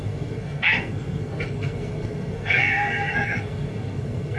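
Orange tabby cat meowing: a short call about a second in, then a longer meow around three seconds in and another starting near the end.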